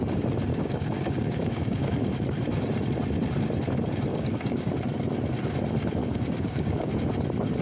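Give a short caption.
Embroidery machine stitching steadily: an even, fast mechanical running sound of the needle going up and down, with no pauses.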